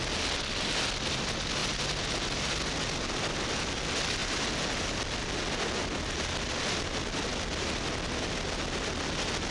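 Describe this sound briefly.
Honda NC700X parallel-twin engine pulling away and accelerating, its pitch rising through the gears.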